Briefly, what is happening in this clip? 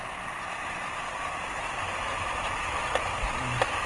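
Motorized Trackmaster toy trains running on plastic track: a steady whirring of small motors and gears.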